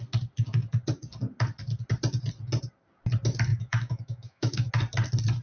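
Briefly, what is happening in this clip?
Typing on a computer keyboard.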